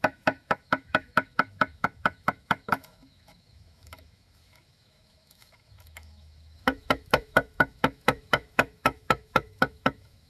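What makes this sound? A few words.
chopping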